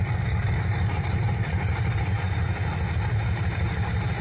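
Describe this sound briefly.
Race-prepped pickup engine idling with a steady low rumble.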